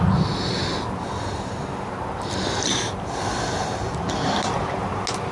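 Breathing close to the microphone, in soft repeated hisses, while a hand crimping and stripping tool is handled, with a few sharp clicks and a louder knock near the end.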